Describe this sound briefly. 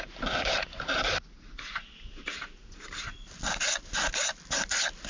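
Knife cutting food on a wooden cutting board.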